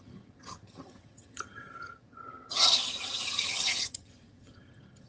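Airbrush spraying paint: a few light handling clicks, then a steady hiss of air and paint lasting about a second and a half that cuts off sharply.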